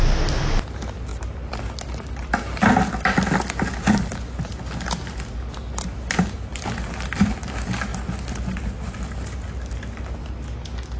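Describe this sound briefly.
Plastic bag of light brown sugar crinkling as it is handled and the sugar is poured into a clear plastic jar, with scattered light taps and patters over a low steady room hum.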